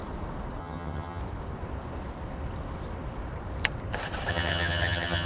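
A sharp click, then a fishing reel cranked to wind in line, giving a steady whir for about three seconds, over a low steady rumble.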